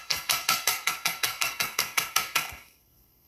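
A quick, even run of about fourteen sharp, ringing clicks, about five a second, that stops abruptly about two and a half seconds in.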